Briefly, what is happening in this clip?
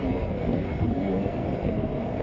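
Dirt bike engine heard from on the bike, its pitch rising and falling again and again as the throttle is opened and closed, over a rough steady rumble.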